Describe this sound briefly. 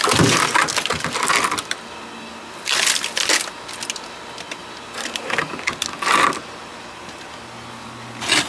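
Ice and frost in a garage freezer being chipped and scraped with a chisel: rough crunching scrapes, scattered single strikes.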